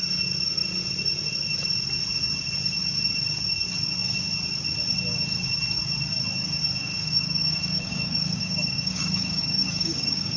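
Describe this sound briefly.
Steady high-pitched insect drone, as from cicadas, one unchanging whine over a low rumble, with a few faint short chirps.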